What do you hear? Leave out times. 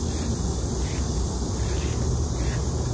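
Steady high-pitched chorus of insects, likely crickets, with a low rumble underneath.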